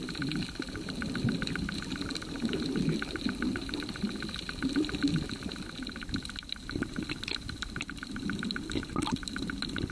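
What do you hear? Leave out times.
Underwater water noise picked up by a submerged camera.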